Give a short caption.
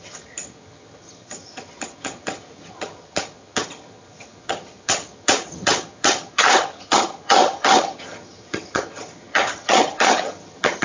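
Farrier's hammer driving nails through a horseshoe into a horse's hoof.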